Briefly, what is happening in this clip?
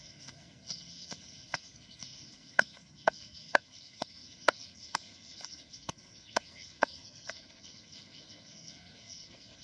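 Wooden pestle pounding fish paste and greens in a stone mortar.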